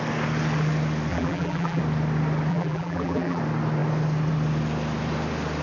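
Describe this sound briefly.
Steady low drone of a 54-foot Cheoy Lee trawler's engine under way, with the wash of water and wind noise on the microphone over it.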